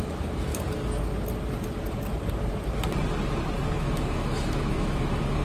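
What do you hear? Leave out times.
Steady low rumble of traffic in the background, with a few light clinks of a metal spoon against ice and the glass of an iced lemon tea.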